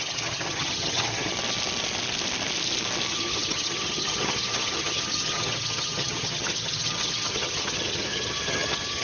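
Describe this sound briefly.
Corded electric GreenWorks string trimmer fitted with zip ties in place of string, running at speed and cutting through tall grass and weeds. A steady motor whine sits under a dense hiss of the ties slashing the grass, starting suddenly at the outset.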